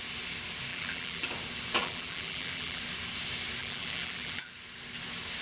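Chicken and vegetables sizzling in a hot wok while being stirred and tossed with a metal ladle and spatula, with a couple of sharp clinks of metal on the wok about one and a half seconds in. The sizzle drops away suddenly about three-quarters through and builds back.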